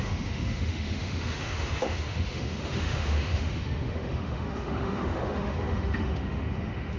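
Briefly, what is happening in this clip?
A heavy utility truck's engine running steadily at idle, a constant low rumble.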